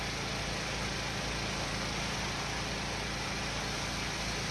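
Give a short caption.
Pressure washer running steadily, its motor hum under the hiss of the water spray.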